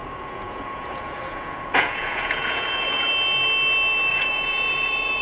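A car collision: one sharp crash about two seconds in, heard through a dashcam inside a nearby car. A steady high whine runs under it, and steady high ringing tones follow the crash.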